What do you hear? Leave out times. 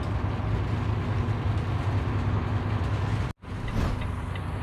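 Cab interior of a heavy vehicle driving on a wet highway: a steady low engine drone with a hiss of tyres on the wet road.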